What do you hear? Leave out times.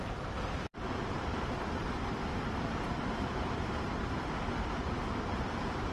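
Floodwater rushing down the open spillway of Rawal Dam and churning below: a steady roar of water.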